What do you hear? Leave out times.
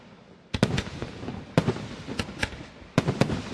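Aerial fireworks shells bursting in the sky.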